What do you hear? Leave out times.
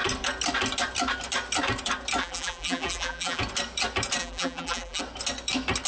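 Hydraulic shop press working while pressing a differential pinion bearing off its shaft.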